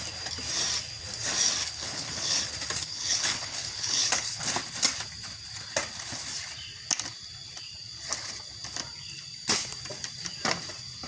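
A round file rasping across a chainsaw chain's cutter teeth in short strokes, about one a second, sharpening the chain. In the second half the strokes thin out into a few sharp clicks and knocks.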